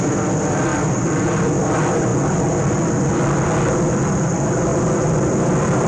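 A loud, steady engine drone with a thin, steady high tone above it.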